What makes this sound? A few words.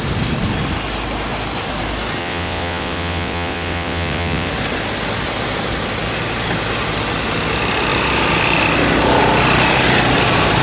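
engine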